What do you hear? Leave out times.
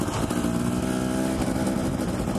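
Dirt bike engine running at low, steady revs, ridden slowly and gently on a flat front tire.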